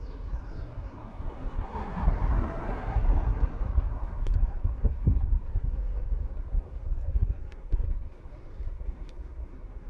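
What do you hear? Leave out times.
Wind buffeting the camera microphone: a low rumble that swells and dips, with a faint steady hum underneath.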